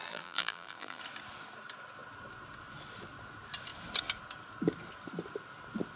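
Steel spanners clinking and clicking on the bolt and steel shaft of an ice auger while its drill adapter is tightened: a few irregular sharp metallic clicks in the first half and again past the middle. Several short, duller knocks follow near the end.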